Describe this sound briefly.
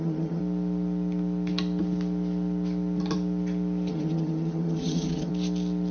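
Steady electrical hum, with a few faint clicks of paper and scissors being handled.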